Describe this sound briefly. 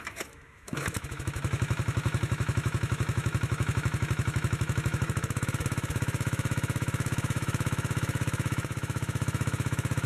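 The tractor's replacement Kohler K91 four-horsepower single-cylinder engine starts up: a few brief knocks.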